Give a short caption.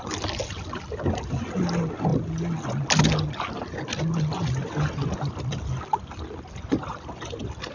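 Water splashing and slapping against the hulls of a Hobie sailing kayak with outrigger hulls as it moves through choppy water, with frequent sharp slaps. A low wavering hum comes and goes under it.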